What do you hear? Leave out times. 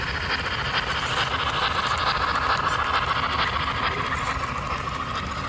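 HO scale model train, a Union Pacific 4-12-2 9000-class steam locomotive with freight cars, rolling past on the track with a steady whirring, rattling run.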